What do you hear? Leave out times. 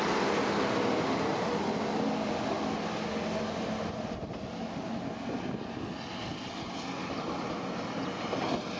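Minami-Aso Railway MT-2000 diesel railcar sounds one short departure horn blast.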